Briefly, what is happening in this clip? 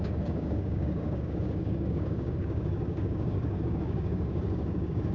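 Miniature tour train running steadily, a continuous low engine hum and rumble heard from an open passenger car, with a few sharp clicks.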